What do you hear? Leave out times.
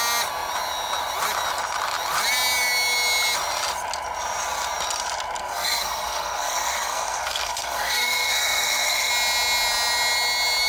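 Electric hydraulic pump and motors of a radio-controlled Bruder CAT 325D model excavator whining steadily as the boom and bucket work.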